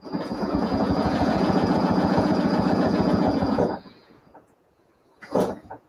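Domestic sewing machine stitching in a fast, steady run while the quilt is guided along a ruler template for free-motion ruler work, stopping after about four seconds. A short knock comes near the end.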